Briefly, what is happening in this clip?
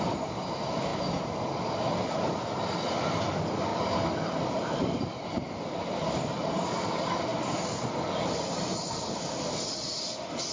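Container freight train's wagons passing close by: a continuous loud rumble and clatter of wheels on the rails.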